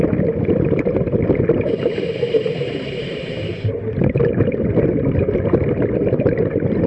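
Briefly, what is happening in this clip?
Scuba diver breathing through a regulator underwater.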